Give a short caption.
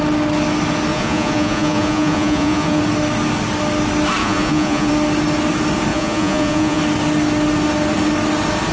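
SW BA 422 CNC horizontal machining center cutting a metal workpiece under flood coolant: a steady hum over the hiss of coolant spray.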